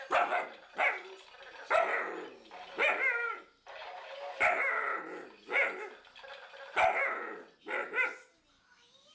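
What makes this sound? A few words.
dog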